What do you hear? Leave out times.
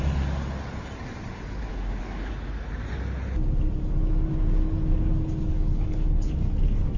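Engine and road noise of a city bus heard from inside as it drives.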